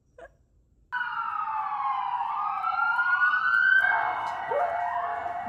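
Emergency vehicle sirens wailing, several overlapping tones sweeping up and down, starting suddenly about half a second in and turning to a steadier tone about three and a half seconds in, with a dog howling along to them.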